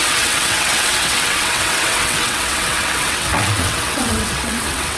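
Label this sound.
sizzling sauce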